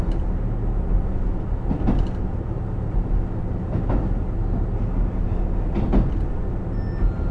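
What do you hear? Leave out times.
Onboard running sound of a KiHa 75 diesel railcar at low speed.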